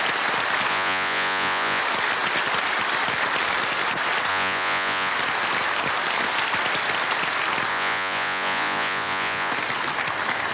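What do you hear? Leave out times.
Large audience applauding steadily.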